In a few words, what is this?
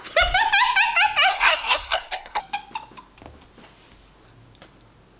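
laughter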